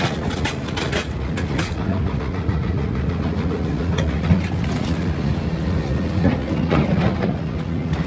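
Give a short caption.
Excavator-mounted hydraulic vibro ripper working into rock, over the excavator's steady engine and hydraulic drone. Clusters of sharp cracking and clattering come several times as rock breaks and shifts.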